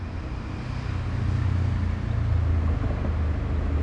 Sound effects > Vehicles
250617 172732 FR Tram passing by
Tram / short train passing by. (Take 2) Tramway passing from left to right, between Brimborion station and Musée de Sèvres station, on the T2 line, travelling through the western suburbs of Paris, France. In the background, traffic from the surrounding city. Recorded in June 2025 with a Zoom H5studio (built-in XY microphones). Fade in/out applied in Audacity.
ambience, atmosphere, city, field-recording, France, passing, public-transportation, rail, railway, Sevres, soundscape, suburban, town, traffic, train, tram, tramway, urban, wheels